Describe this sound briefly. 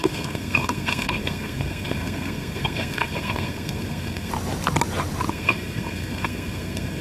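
German Shepherd puppy crunching and chewing hard treats: irregular sharp crunches.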